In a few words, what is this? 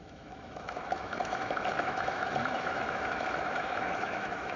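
applause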